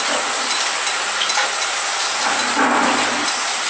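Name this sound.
dough kneading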